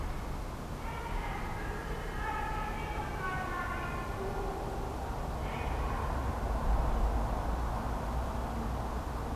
she can be heard often, on quiet sunday afternoons or at night. sometimes i see her passing-by at my door.
(Sony PCM D50)
Berlin, Germany, 1 May